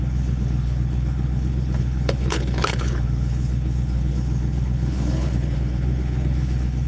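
Truck engine idling with a steady low drone, heard from inside the cab, with a few sharp clicks about two and a half seconds in.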